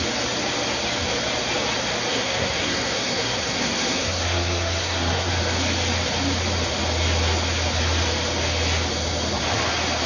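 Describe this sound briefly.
Corded electric dog clippers with a #4 blade running steadily as they shave through a Labradoodle's curly coat, a constant whirring hum.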